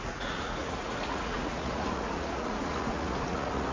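Indoor fountain running: water from a row of small jets splashing into a long basin, a steady rushing noise.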